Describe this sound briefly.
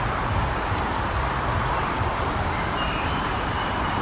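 Outdoor ambience in woods.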